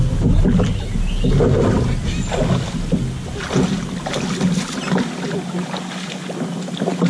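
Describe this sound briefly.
Water lapping and splashing against a kayak hull, with many small irregular knocks and clicks.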